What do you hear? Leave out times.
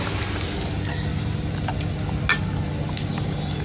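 Besan-battered jackfruit pakoras deep-frying in hot oil in a wok.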